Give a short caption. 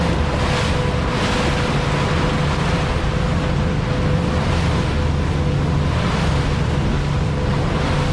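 Deck boat under way through choppy waves: a steady engine hum under wind rushing over the microphone.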